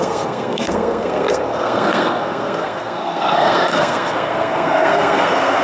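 City street traffic noise at a busy intersection, with a few sharp clicks about a half and one and a half seconds in and a vehicle passing close about three and a half seconds in.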